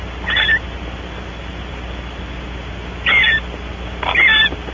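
Barn owl giving four short calls, the first about half a second in and three more close together in the second half.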